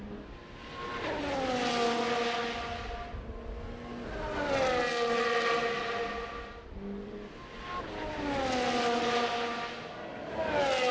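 Formula 1 cars with 1.6-litre turbocharged V6 engines passing at speed four times in a row. Each engine note drops sharply in pitch as the car goes by.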